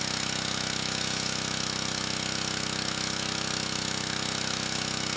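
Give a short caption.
Honda GCV190 single-cylinder four-stroke engine on a pressure washer, running steadily with a regular pulsing beat. It is running on its own after being primed with 50:1 gas-oil mix in the cylinder.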